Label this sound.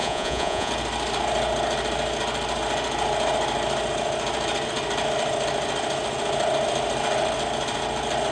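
milling machine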